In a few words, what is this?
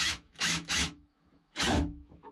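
power tools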